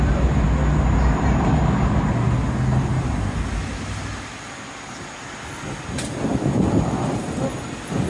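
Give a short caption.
Street traffic.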